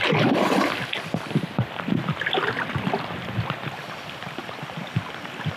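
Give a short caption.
Water splashing as a hooked coho salmon thrashes at the river's surface.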